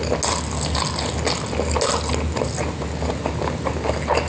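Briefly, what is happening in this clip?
Close-up eating sounds: a person biting and chewing spicy meatballs in sauce with rice, with many irregular wet mouth clicks and smacks.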